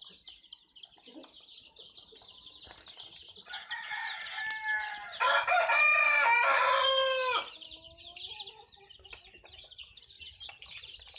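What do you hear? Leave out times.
A dense, continuous chorus of nine-day-old native chicks peeping.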